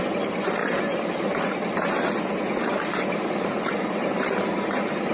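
Shovel scraping and knocking into dirt and stones in irregular strokes, roughly one every half second, over a steady engine noise.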